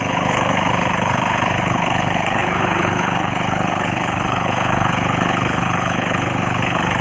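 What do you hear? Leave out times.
Power weeder's small engine running steadily under load as its rotary tines churn through flooded paddy-field mud.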